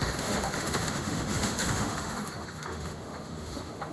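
Timber framing and siding of a wooden house wall splintering and crashing down as an excavator bucket pulls it in. A dense crackle of breaking wood and falling debris lasts about two seconds, then dies away. Under it, the Caterpillar excavator's diesel engine runs steadily.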